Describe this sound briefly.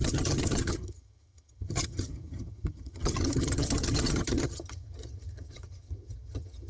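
Wings flapping and birds scuffling against the walls and nesting material of a wooden barn owl nest box, close to the microphone, as a barn owl strikes at pigeons.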